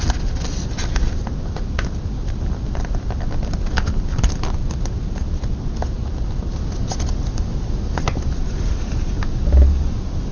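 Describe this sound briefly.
Origami paper being folded and creased by hand: scattered soft crinkles, scrapes and ticks of paper and fingertips. A steady low rumble runs underneath, with a few dull low bumps.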